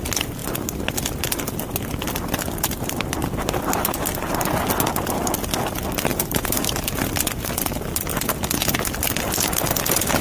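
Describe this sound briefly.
Sausages grilling on skewers over charcoal.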